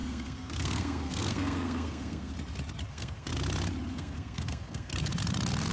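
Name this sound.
motorcycle engine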